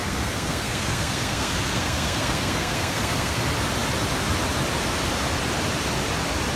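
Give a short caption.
Large waterfall rushing: a steady, even noise of falling water with no breaks.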